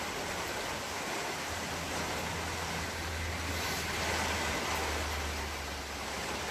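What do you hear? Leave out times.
Rain falling steadily, a continuous even hiss.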